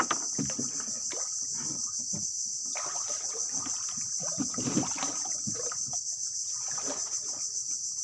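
A steady high-pitched insect chorus, with irregular small splashes and knocks of water and wood beneath it.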